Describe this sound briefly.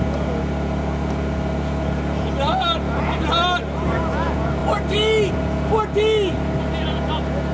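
Scattered shouts and calls from lacrosse players and coaches on the field.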